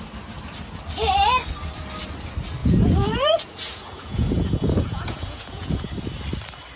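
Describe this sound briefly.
An animal's high calls.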